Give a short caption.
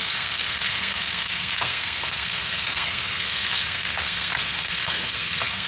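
Sliced onions and chicken pieces sizzling in oil in a nonstick frying pan while a spatula stirs them, scraping and clicking against the pan.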